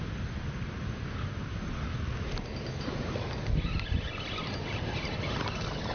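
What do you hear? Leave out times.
Steady rush of creek water with wind buffeting the microphone.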